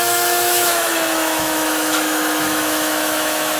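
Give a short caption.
Vacuum cleaner motor running steadily with a whining hum.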